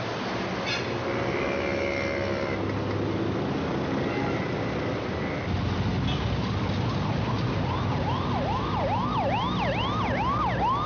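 Busy road traffic noise, over which, about six and a half seconds in, an emergency vehicle's siren starts up: a fast rising-and-falling yelp of about two and a half cycles a second.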